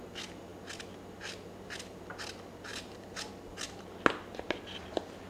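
Small kitchen knife cutting chunks off a raw apple held in the hand, about nine crisp cuts at roughly two a second. Then a sharp knock, the loudest sound, and a few lighter clicks.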